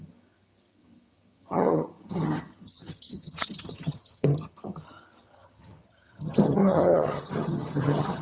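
A dog growling and whining, first in short bursts after a quiet start, then more continuously and louder through the last few seconds.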